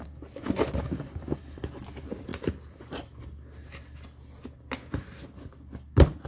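Cardboard box being closed and handled by hand: scattered rustles and light taps of the cardboard, with one louder knock about two-thirds of the way through.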